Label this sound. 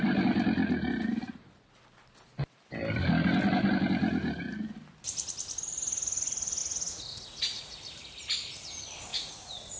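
crocodile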